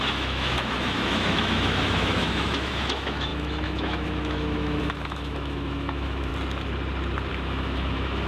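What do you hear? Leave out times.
Bruks wood chipper on a Scania R620 8x4 truck chipping brush and treetops, with the truck's V8 running hard under the load. Wood crackles and splinters over a steady deep engine note. The engine note sags and recovers a few times as the feed load changes.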